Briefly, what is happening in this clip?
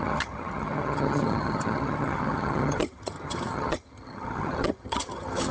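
Hatchet splitting kindling on a wooden chopping block: a series of sharp, irregularly spaced chops into wood over a steady background noise.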